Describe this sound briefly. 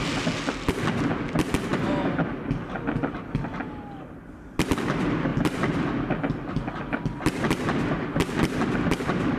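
Many fireworks going off at once: a dense, continuous run of rapid overlapping bangs.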